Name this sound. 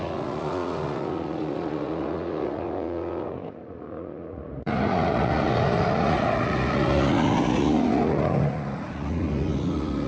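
car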